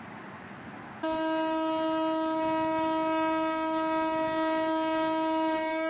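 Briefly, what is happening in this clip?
WAP-7 electric locomotive's horn sounding for departure.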